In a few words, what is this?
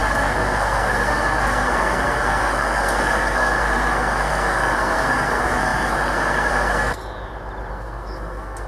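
diesel train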